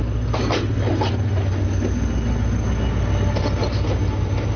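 Diesel locomotive passing close by along a station platform, its engine running with a loud, steady low rumble and a few brief sharp knocks.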